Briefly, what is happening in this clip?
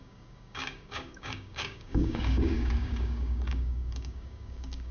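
Computer keyboard and mouse clicking: scattered clicks and short quick runs of clicks.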